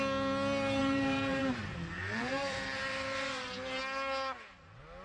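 Snowmobile engine held at high revs, dipping about one and a half seconds in and revving back up. Near the end it drops to a much fainter, distant engine note that rises and falls.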